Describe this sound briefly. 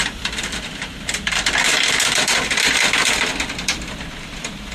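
Heavy storm downpour.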